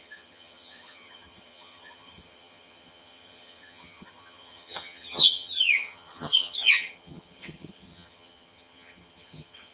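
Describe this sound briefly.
Tree squirrel calling in bouts of quick, high-pitched falling squeaks, a handful in each.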